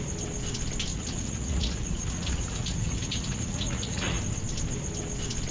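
Steady rain falling, with scattered sharp drop ticks over an even hiss.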